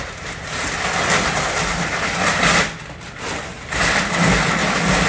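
Crumpled brown kraft packing paper rustling and crinkling as it is pulled out of a cardboard box, with a louder crackle about two and a half seconds in and a brief lull just after.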